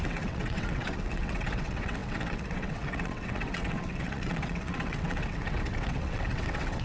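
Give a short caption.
Wind rumbling on the microphone and tyre noise from a bicycle ridden over packed snow, with scattered clicks and rattles from the bike.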